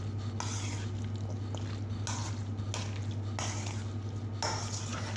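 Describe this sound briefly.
Metal spoon stirring a thick mayonnaise-dressed chopped salad in a stainless steel mixing bowl, with irregular clinks and scrapes of spoon against bowl. A steady low hum runs underneath.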